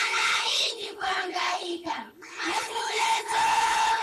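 Schoolchildren singing together in chorus, led by a boy on a microphone. About two and a half seconds in, they hold one long note to the end.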